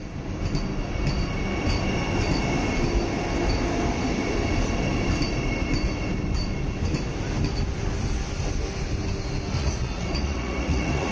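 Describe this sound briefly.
Vande Bharat electric trainset running on the track.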